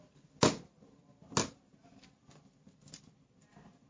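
Two sharp knocks on a desk about a second apart, then a few faint ticks, as a pocket calculator is handled and its keys pressed.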